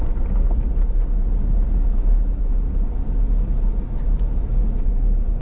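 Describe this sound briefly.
Car driving along a backroad: a steady low rumble of road and engine noise.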